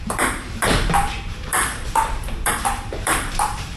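Table tennis rally: a celluloid-type plastic ball clicking back and forth off paddles and the tabletop, about ten sharp hits in quick succession starting about half a second in, the table bounces leaving a brief hollow ring.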